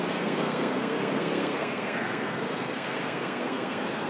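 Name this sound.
bird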